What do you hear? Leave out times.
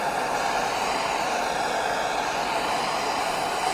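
Handheld gas torch burning with a steady hiss, its flame played over the damp oak head of a barrel to dry the wood before a leak is sealed with beeswax.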